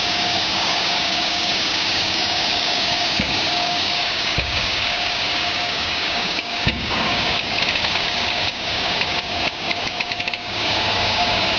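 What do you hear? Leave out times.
Industrial machinery running steadily, with a few sharp knocks and clicks.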